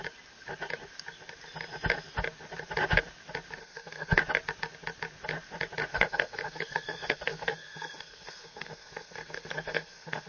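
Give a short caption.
Helmet camera rattling and clicking against the rider's helmet, jostled by the walking horse's movement: many quick, irregular clicks in clusters.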